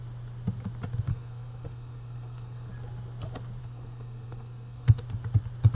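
Typing on a computer keyboard: a few scattered keystrokes, then a quick run of keystrokes near the end. A steady low hum runs underneath.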